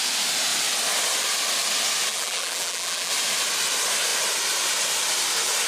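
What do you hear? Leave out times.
Pressure washer spraying a high-pressure jet of water against a wall: a loud, steady hiss of spray.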